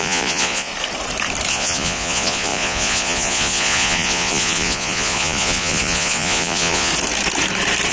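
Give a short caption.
Pangasius catfish thrashing in shallow pond water and flapping in plastic crates: a dense run of small slaps and splashes.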